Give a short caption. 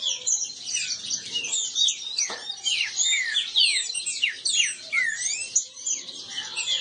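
Caged green-winged saltators (trinca-ferro) singing against each other in a fast, unbroken stream of overlapping whistled phrases.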